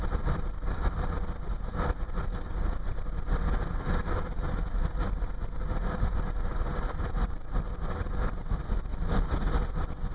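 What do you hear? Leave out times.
Steady cabin noise of a car driving at highway speed: low engine and road rumble heard from inside the vehicle.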